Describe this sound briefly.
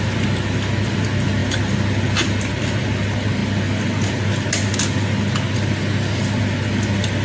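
Close-miked eating sounds: scattered short wet clicks of chewing and of fingers handling rice and a raw papaya leaf.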